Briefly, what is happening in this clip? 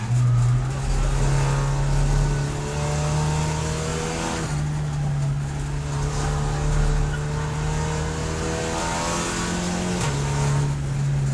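Volkswagen Scirocco GT24 race car's engine heard from inside the cockpit, running hard at speed.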